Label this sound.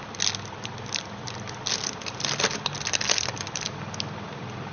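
candy wrapper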